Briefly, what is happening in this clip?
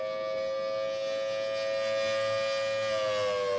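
Federal Signal Thunderbolt 1000T outdoor warning siren sounding its Attack signal, loud, with two close notes sounding together.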